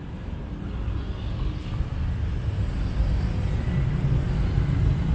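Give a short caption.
Road traffic passing on a city bridge.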